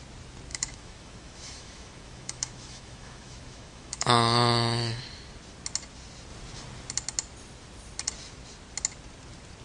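Computer mouse button clicks, single and in quick runs, as folders are opened in a file dialog. About four seconds in comes a louder low buzzing hum, about a second long, with a slightly wavering pitch.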